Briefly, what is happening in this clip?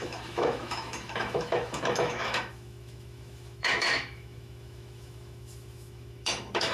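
A wooden workpiece being fitted into a chuck on a wood lathe.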